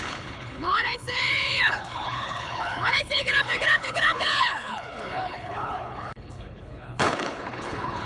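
Starter's pistol shot about half a second in, ringing in an indoor arena, then spectators yelling long rising-and-falling shouts of encouragement as the sprinters run. A second starting shot comes after a short break in the sound, followed by more shouting.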